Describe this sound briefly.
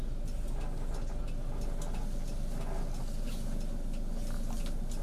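Coach bus engine running as the bus rolls slowly, heard from inside the cabin: a steady low rumble with a faint even hum and a few light clicks.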